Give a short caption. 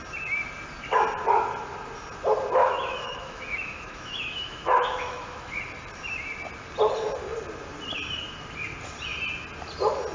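A dog barking in short single barks at irregular intervals, about fifteen in all, with small birds chirping between the barks.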